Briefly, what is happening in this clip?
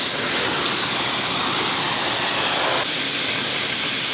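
Oxy-fuel cutting torch hissing steadily as its oxygen jet burns through steel plate. The tone of the hiss shifts abruptly a few times.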